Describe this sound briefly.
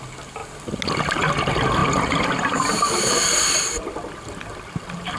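Scuba diver breathing through a regulator underwater.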